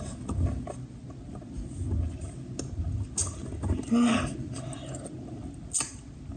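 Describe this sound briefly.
Wet, sticky chewing and sharp mouth clicks from a person working a large clump of Sour Skittles.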